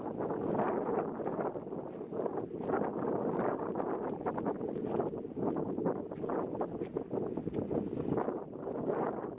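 Wind blowing on the camera's built-in microphone: a continuous rushing noise that rises and falls in gusts.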